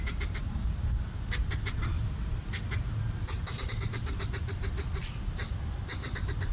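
Red squirrel chattering in rapid trains of sharp, high clicks, about four bouts with short pauses between. This is a territorial threat call meant to scare off what it takes for an intruder.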